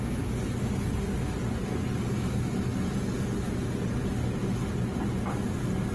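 Bone-in short ribs searing in hot vegetable oil in a stainless sauté pan on a gas range: a steady sizzle over the constant hum of the kitchen exhaust hood. The pan is hot enough to be starting to smoke.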